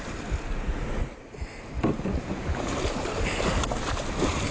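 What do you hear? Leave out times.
Wind buffeting the microphone over the rush of river current, steady and mostly low rumble.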